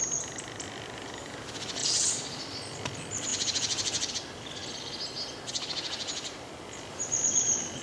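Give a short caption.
Small songbirds calling in trees: short high chirps and trills come again and again, some overlapping.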